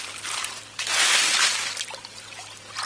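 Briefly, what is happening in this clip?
Hands groping and splashing in a shallow muddy pool, the water sloshing and dribbling.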